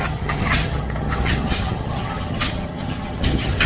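Clear plastic clamshell packaging being handled: faint, irregular crinkles and clicks, with a few soft knocks near the end.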